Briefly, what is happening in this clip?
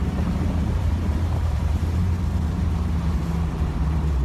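1975 Pontiac Trans Am's V8 engine heard from inside the cabin at speed on a race track, its note rising and falling repeatedly as it accelerates out of corners and slows into them.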